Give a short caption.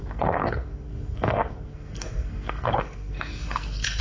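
Close-up mouth sounds of people drinking juice from glasses and chewing: gulps, swallows and wet clicks in short, irregular bursts.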